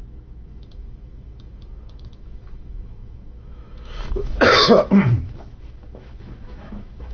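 A man coughs once, loudly, about four and a half seconds in; before it there are only faint clicks.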